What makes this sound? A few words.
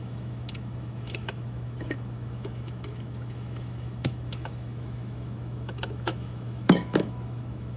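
lock parts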